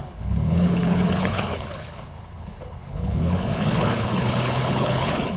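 Mitsubishi Pajero's engine revving twice under load as the 4x4 works to reverse out of a deep rut. Each rev rises in pitch and is then held: the first for about a second and a half, the second for over two seconds, with a lower idle-like lull between them.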